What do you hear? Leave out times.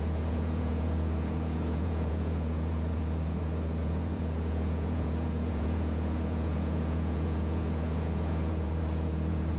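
Ultralight aircraft's engine and propeller droning steadily at cruise, a constant low hum with wind rushing past the open cockpit.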